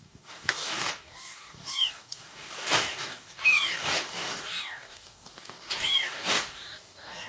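Newborn kittens mewing over and over: about a dozen short, high-pitched mews, each rising then falling in pitch, with brief rustling noises between them.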